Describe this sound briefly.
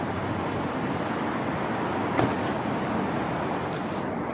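Airbus A380 on final approach, its four turbofan engines making a steady jet rumble that grows louder as the airliner comes in low and passes overhead.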